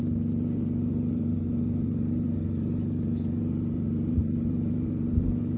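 An engine running steadily at an unchanging speed, a low even hum, with a couple of faint knocks near the end.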